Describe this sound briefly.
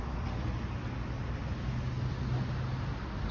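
Steady road-traffic noise.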